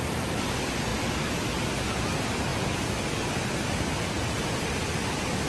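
Steady, even rush of whitewater from the Tallulah River falling through the gorge below the suspension bridge.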